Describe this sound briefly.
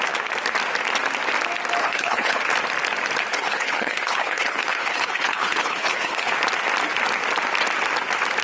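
Large audience applauding, many hands clapping together without a break.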